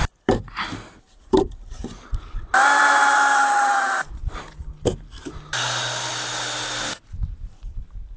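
Power drill driving screws into wood in separate runs of about a second and a half, each starting and stopping abruptly, with a whine that rises as the motor spins up near the end; small knocks of handling between the runs.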